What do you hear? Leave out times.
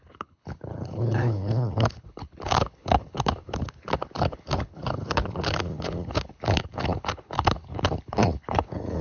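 A pug growling over a bone chew in long, low rumbles broken by short pauses.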